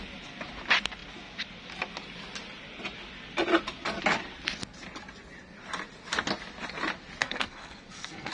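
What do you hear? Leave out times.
Plastic interior door trim panel of an Isuzu Forward truck being pressed and knocked into place on the door, its clips snapping in.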